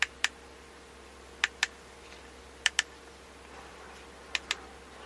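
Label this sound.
computer mouse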